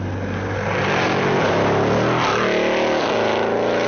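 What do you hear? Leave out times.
Several sports car engines accelerating hard one after another, each revving up through the gears with a rising pitch. The sound changes abruptly from one car to the next several times.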